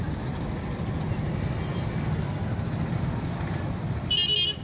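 Steady street traffic rumble, with one short, high-pitched vehicle horn toot near the end.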